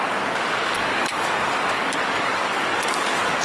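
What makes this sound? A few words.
wind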